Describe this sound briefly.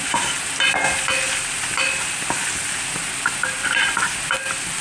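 Chicken sausage and kebab pieces sizzling in hot oil in a deep pot, frying on a low flame. A wooden spatula stirs them and knocks and scrapes against the pot in irregular, short clinks.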